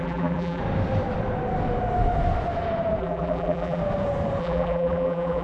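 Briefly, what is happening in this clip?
Sapporo Municipal Subway Namboku Line train, a rubber-tyred 5000 series, pulling into the station over a steady rumble.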